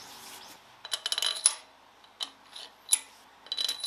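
Steel cylinder-head bolts for a Kent engine clinking against one another in a gloved hand and against the cylinder head as they are set in place. A scattered series of light metallic clinks with a brief high ring, bunched about a second in and again near the end.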